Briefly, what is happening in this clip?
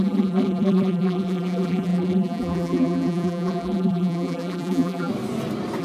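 Diesel engine of a 2007 Orion VII transit bus running under way, heard from inside the passenger cabin.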